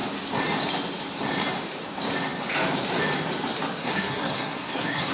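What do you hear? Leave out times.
Press-shop machinery running, including a cradle-type coil decoiler-straightener and NC servo feeder feeding steel strip: a continuous loud mechanical clatter with rapid, closely spaced metallic knocks.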